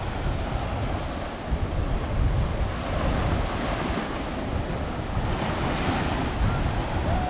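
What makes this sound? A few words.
ocean waves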